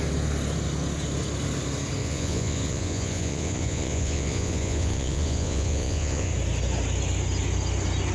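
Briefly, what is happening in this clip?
Insects calling steadily, a continuous high buzz over an outdoor background.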